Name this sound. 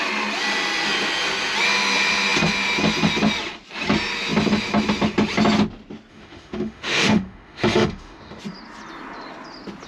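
cordless drill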